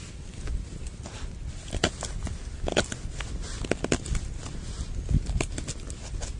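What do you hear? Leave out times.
Puukko knife blade cutting and shaving a barked wooden stick in a series of short, irregular strokes.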